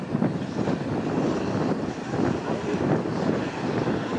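Diesel shunting locomotive's engine running as the locomotive moves slowly along the track, with wind buffeting the microphone.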